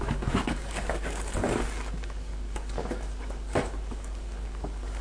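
Rustling and crinkling of cardboard and packing as hands rummage inside a shipping box, with a single sharp knock about four seconds in.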